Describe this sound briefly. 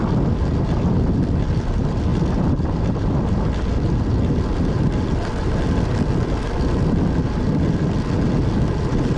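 Wind rushing over a GoPro's microphone on a moving road bike, with tyre noise on asphalt: a loud, steady rumble.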